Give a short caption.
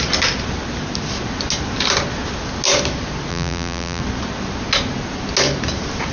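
Irregular sharp clicks and light knocks, about a dozen spread unevenly, from fabric and pins being handled and set in place at a sewing machine. The machine is not running steadily.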